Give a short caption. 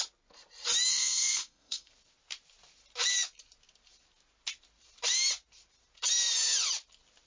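Hand-held electric drill boring holes through a wooden board for caster bolts.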